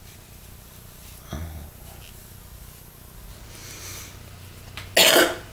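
A person coughing once, short and loud, about five seconds in.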